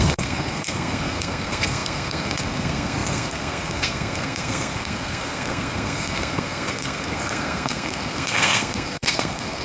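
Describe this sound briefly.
Open wood fire of dry sticks crackling, with scattered sharp snaps and pops over a faint steady hiss.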